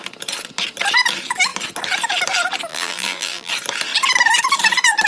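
Metal spoon stirring and scraping a steel pot of milk, with small clicks against the pot. A high, wavering squeaky whine comes in about a second in and is strongest near the end.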